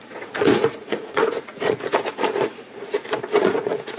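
Tin snips cutting through a thick black plastic plant pot: a series of crunching snips, about one every two-thirds of a second, as the blades work their way through the plastic wall.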